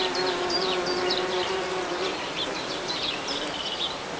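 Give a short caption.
Bumblebees buzzing as they fly from flower to flower, the buzz wavering in pitch as they move.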